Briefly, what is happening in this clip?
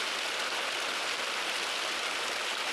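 Small waterfall splashing steadily: an even, bright rush of falling water that never breaks or changes.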